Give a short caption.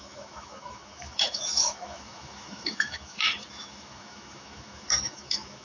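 Hard chalk and baked clay pieces being picked up and handled, clicking and clinking against each other in scattered single knocks.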